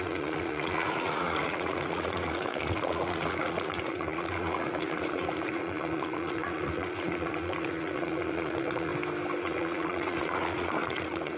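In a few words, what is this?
simmering pot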